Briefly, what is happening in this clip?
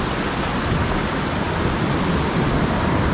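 Rushing water of river rapids tumbling over and around boulders, a steady noise that swells slightly over the span.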